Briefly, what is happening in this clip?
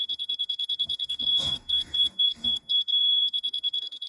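Rotary laser level receiver beeping rapidly in a high single pitch, its beeps changing pace as it is moved.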